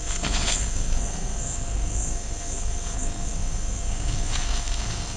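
Rainforest insects calling: a steady high buzz with pulsing high notes over a constant faint hum, broken by a few soft ticks or rustles about half a second in and near the end.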